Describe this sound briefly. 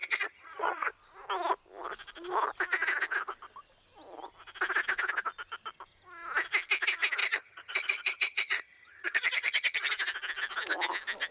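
Frogs croaking in a pond: a long run of loud calls, one after another and sometimes overlapping, each a quick rattle of pulses.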